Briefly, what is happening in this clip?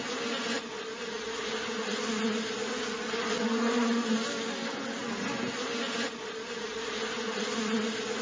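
A mass of honeybees at their nest buzzing.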